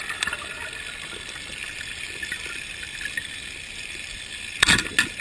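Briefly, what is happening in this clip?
Underwater breathing noise from a diver.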